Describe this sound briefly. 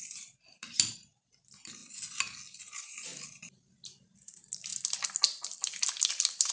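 Plastic spoon stirring a slime mixture in a glass bowl, scraping against the glass in repeated spells with short pauses between them. The mixture is thickening into slime as it is stirred.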